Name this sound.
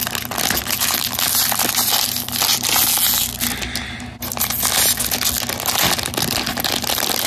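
packaging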